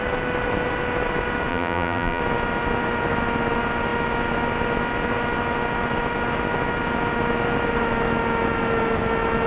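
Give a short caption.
Steady whine from a flying wing's brushless motor drive, with a row of overtones over a constant hiss in the FPV recording.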